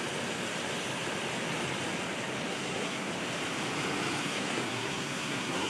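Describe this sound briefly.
Shallow mountain river rushing over stones.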